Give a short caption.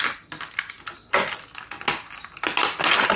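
Thin clear plastic blister tray crinkling and crackling in irregular bursts as tiny plastic toy cups are pushed and pried out of their moulded slots, a tight fit that makes them hard to get out.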